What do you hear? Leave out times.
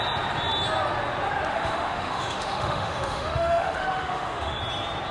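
Volleyballs being hit and bouncing with sharp thumps, short high squeaks of shoes on the court, over a steady hubbub of voices from players and spectators in a large, echoing hall.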